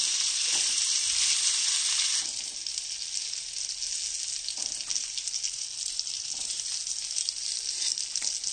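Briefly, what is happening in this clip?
Rice-flour-coated fish slices shallow-frying in oil on an iron tawa.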